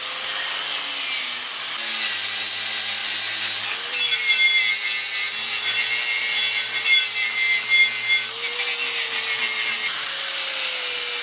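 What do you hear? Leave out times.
Handheld electric power tool switched on and working continuously, its motor tone sagging and recovering several times as it is pressed into the work, under a harsh scraping hiss.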